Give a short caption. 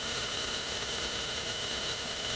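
TOTAL TACLI2001 20V cordless single-piston air compressor running steadily, pumping air into a car tyre that started out completely flat.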